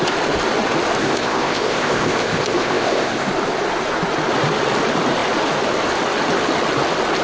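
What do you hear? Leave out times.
Shallow stream running over rocks, a steady, unbroken rush of water, with a few faint clicks over it.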